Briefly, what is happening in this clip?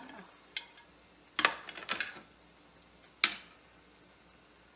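Kitchenware being set down on a glass-top electric stove: a glass pot lid, plates and a spoon clack and clink in about six short, separate knocks.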